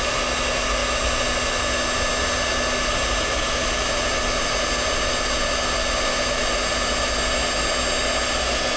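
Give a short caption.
NETTA heat gun running steadily, blowing hot air with an even fan-motor whine as it shrinks a heat-shrink crimp butt connector onto a cable.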